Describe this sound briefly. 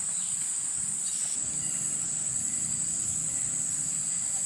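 Steady high-pitched chorus of insects such as crickets or cicadas, over a low background murmur.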